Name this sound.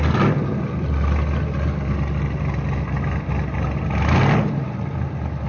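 car engine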